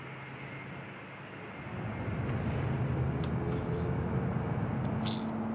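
A motor vehicle's engine running on the street, growing louder about one and a half seconds in, with a steady hum joining near the end and a few faint clicks.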